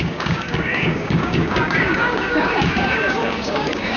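Men's voices shouting and calling across a football pitch, several overlapping at once, with a few sharp knocks among them.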